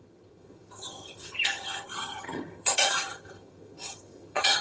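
Metal spoon scraping and clinking against a frying pan as fried mince is emptied into a bowl, starting about a second in, with two sharp clinks about three and four and a half seconds in.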